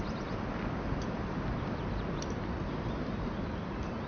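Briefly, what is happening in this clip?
Steady outdoor ambience in an alpine valley: an even rushing noise.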